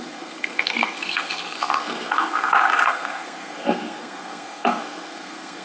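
Milk foam poured from a ceramic pitcher over ice cubes in a glass of iced coffee: a run of small splashes with ice clicking and crackling, loudest about three seconds in, then two single clinks near the end.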